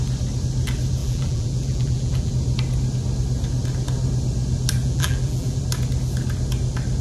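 Scattered small metal clicks and taps as a small hand tool turns a screw in a metal clamp, irregularly spaced and loudest about five seconds in, over a steady low hum.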